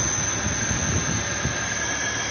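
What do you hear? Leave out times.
Cadillac Series 62 V8 engine idling steadily, heard close up from the open engine bay.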